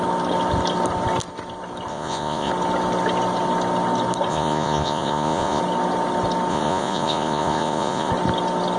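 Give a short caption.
Aquarium filter running: a steady water trickle and pump hum with a constant faint whine.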